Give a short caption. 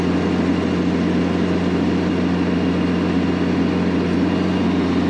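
TYM 474 tractor's diesel engine running steadily at working speed, driving a PTO Baumalight stump grinder.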